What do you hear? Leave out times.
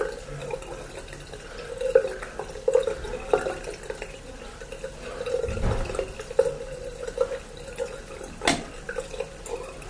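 Water running from a tap into a sink, with splashing and dripping, during a wet shave.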